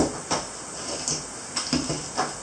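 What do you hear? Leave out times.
Irregular light clicks and soft knocks as a flexible filleting knife works along a smoothhound's cartilage spine on a wooden table.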